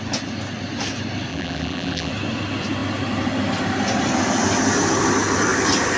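Intercity passenger coaches rolling slowly past, with a steady low hum and rolling noise and a few sharp clicks of wheels over rail joints. The noise swells about halfway through as the generator power car goes by.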